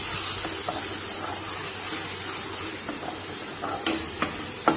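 Thick tomato-onion gravy sizzling in a stainless steel pot as a steel ladle stirs it, with a few sharp clinks of the ladle against the pot near the end.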